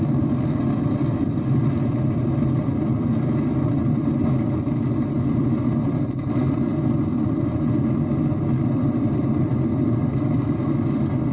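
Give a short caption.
Old hand-pumped gasoline blowtorch burning at full flame: a steady, low-pitched rushing roar from the burner that holds unchanged throughout.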